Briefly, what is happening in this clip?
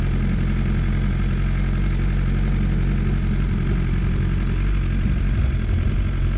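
BMW S1000RR's inline-four engine idling steadily.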